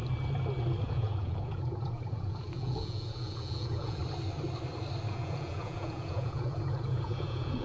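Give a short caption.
Steady, muffled low rumble of water heard with the microphone underwater, with fainter watery swishes coming and going above it.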